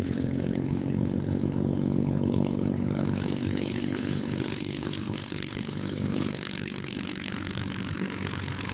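Belite UltraCub ultralight's half-VW two-cylinder four-stroke engine and propeller running at high power on the takeoff roll, a steady drone.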